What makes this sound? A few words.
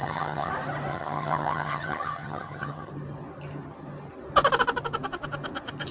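laughter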